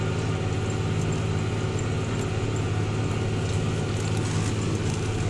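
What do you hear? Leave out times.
New Holland TG285 tractor engine running steadily under load while pulling a four-furrow plough through the soil, a constant low drone.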